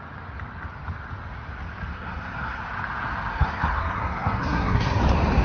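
A road vehicle's engine and tyre noise, growing steadily louder as it approaches.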